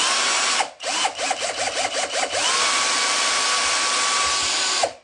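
Chinese copy of a DeWalt 12 V cordless drill-driver running under its trigger, on a freshly charged battery that proves the repaired charger works. A short run stops about a second in. Then the trigger is blipped in a quick string of short spins, followed by a steady run of about two seconds that winds down near the end.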